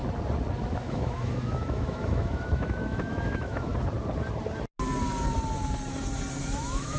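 Motorcycles riding on a street, engine rumble and wind on the microphone, with a siren wailing over it, its pitch sliding slowly down and up. The sound drops out for an instant about four and a half seconds in and the same mix resumes, the siren again falling then sweeping up.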